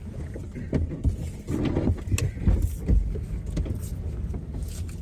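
Truck engine idling, a steady low rumble inside the cab, with paper food bags and wrappers rustling and a few dull knocks as the food is unpacked, the loudest knock about two and a half seconds in.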